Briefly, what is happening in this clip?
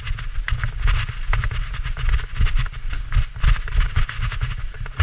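Mountain bike riding fast down a dirt singletrack: tyres running over dirt and leaves and the bike rattling and knocking over bumps, many short clicks, over a constant low rumble.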